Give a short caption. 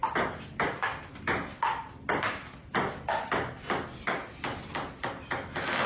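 Table tennis rally.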